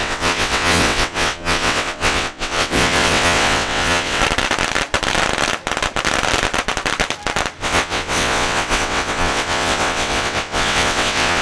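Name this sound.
firecracker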